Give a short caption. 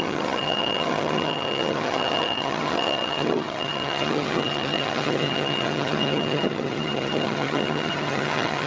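Claas Lexion 630 combine harvester running steadily while cutting a standing cereal crop, a dense, even machine noise.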